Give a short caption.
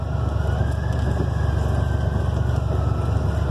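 Utility vehicle's engine running steadily as it rolls down a steep slope on the brakes, with a faint high whine that rises slowly and sinks back.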